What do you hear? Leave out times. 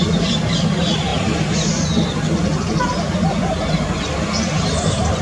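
Assorted small-bird chirps and short high calls scattered through the tree canopy, over a steady low background hum.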